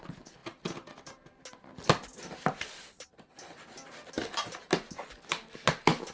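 A scissor blade, used like a knife, slitting the packing tape on a cardboard box: irregular scrapes and sharp clicks as the blade drags along and knocks against the cardboard.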